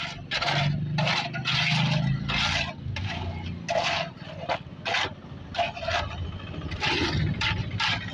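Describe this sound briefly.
Steel trowel scraping and slapping across wet concrete, many short irregular strokes as the surface is smoothed and levelled.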